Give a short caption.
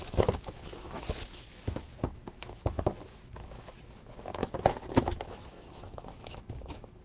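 Plastic shrink wrap on a trading-card box being cut with a razor blade and pulled away.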